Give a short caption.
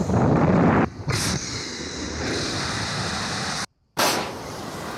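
Rushing blast of a water rocket trike's high-pressure water jet, mixed with wind noise on its onboard cameras.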